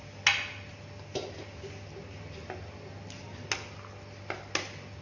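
A metal spoon clinking against a plate about half a dozen times in short, sharp clicks, the loudest about half a second in, over a low steady hum.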